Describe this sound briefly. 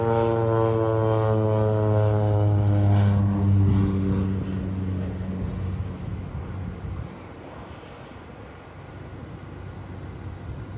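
Crop-dusting airplane's propeller engine passing low overhead: a loud, steady drone whose pitch drops as it goes by.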